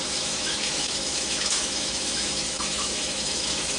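Kitchen sink faucet running steadily, water splashing into the sink, with a few faint clinks.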